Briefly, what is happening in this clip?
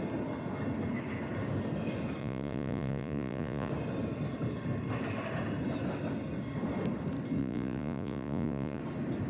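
Westbound double-stack container freight train rolling past, a steady loud rumble of wheels on rail.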